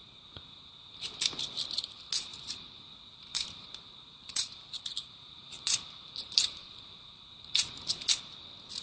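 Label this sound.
coins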